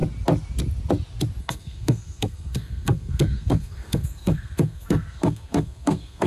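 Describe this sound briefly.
Steady, rapid chopping.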